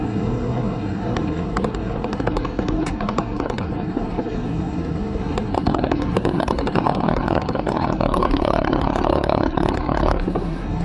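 Road noise of a car driving, heard from inside the cabin, with many small clicks and rattles. A louder rushing noise builds from about halfway through and dies away near the end as the car slows to a stop at a red light.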